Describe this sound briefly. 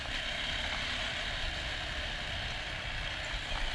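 Yamaha dirt bike's engine running as the bike is ridden along a dirt track, its pitch rising and falling with the throttle, over a steady low rumble.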